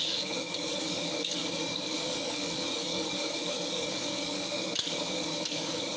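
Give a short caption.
A metal spatula scraping and stirring shredded vegetables frying in oil in a steel wok, with a few sharp clinks of the spatula against the pan. A steady kitchen drone runs underneath.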